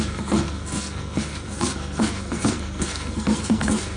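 A hand kneading and squeezing a crumbly gram-flour batter mix, still without water, in a stainless steel bowl: soft, irregular squishing and scraping strokes, about two or three a second.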